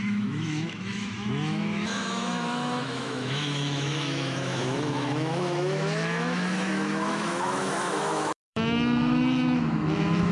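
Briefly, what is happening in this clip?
Renault Clio rally car driven hard through corners, its engine revving up and falling back again and again as it accelerates, shifts and lifts off, with tyre squeal.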